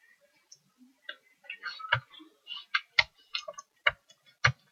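Computer keyboard keys being typed: a string of irregular, sharp clicks starting about a second in, with a few harder keystrokes near the end.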